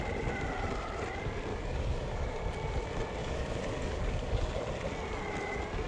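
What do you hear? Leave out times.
Electric off-road skateboard on the move: the motors whine steadily, with the pitch dipping and rising a little as speed changes, over the rumble of its 8-inch all-terrain tyres rolling on a gravelly dirt trail.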